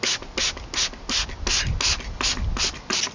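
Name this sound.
spray bottle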